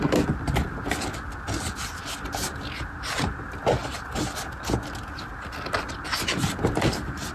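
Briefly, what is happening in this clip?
Paper pages of a spiral-bound desk calendar being flipped over one after another: soft rustles and flicks, with a few sharper page flips.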